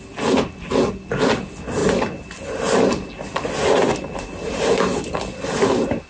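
Hairbrush strokes through damp, detangled hair: a faint run of repeated brushing swishes, roughly two a second, stopping near the end.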